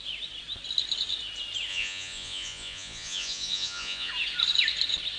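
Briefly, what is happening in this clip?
Forest ambience of small birds chirping: many short, high, falling chirps repeating throughout over a faint steady hiss.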